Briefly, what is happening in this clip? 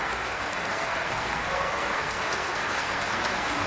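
Audience applauding, growing gradually a little louder.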